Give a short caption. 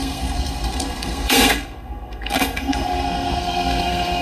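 Technics M44 cassette deck's tape transport running with a steady whir.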